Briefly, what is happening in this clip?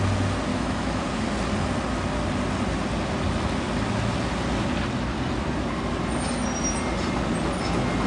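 Diesel locomotive engine of a work train running steadily.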